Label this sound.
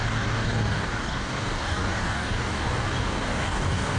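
motorbike engine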